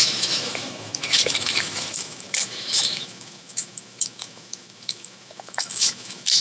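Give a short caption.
Boiled crawfish being peeled and eaten close to the microphone: shells cracking and crunching, with chewing in between.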